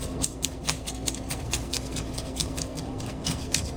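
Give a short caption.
Brass-toothed fish scaler raked fast along a Japanese sea bream's skin under a plastic bag: a rapid run of scratchy rasps as the scales come off. A steady low hum runs underneath.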